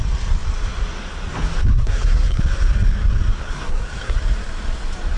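Keihan electric commuter train moving along the station platform: a steady low rumble of wheels and running gear, swelling about two seconds in.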